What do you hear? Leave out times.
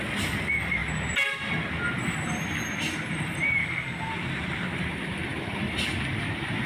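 Heavy diesel fuel tanker trucks running slowly through a hairpin bend, with a steady engine drone.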